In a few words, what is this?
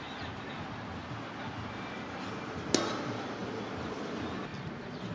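wiffle ball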